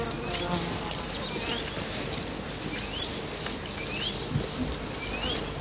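Outdoor bush ambience of buzzing insects, with a short rising chirp repeating about once a second. A brief noisy burst comes near the end.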